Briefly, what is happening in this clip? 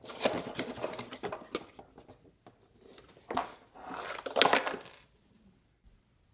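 Long cardboard box being handled and opened by hand.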